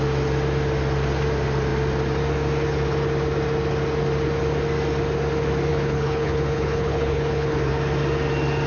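Tractor engine running at a steady speed, an even drone with a constant pitch and no change in level.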